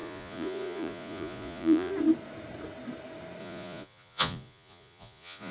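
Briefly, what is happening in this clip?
Mingda Magician X 3D printer printing: its stepper motors whine in short pitched moves over a steady fan hum.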